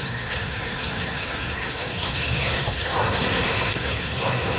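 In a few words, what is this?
outdoor ambience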